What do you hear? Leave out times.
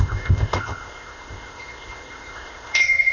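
Computer keyboard typing in scattered bursts of clicks and dull desk taps.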